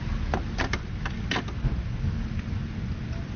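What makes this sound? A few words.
tool bits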